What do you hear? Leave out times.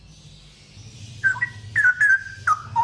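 Male straw-headed bulbul singing loud, rich, bubbling warbled phrases in three bouts with short pauses between them.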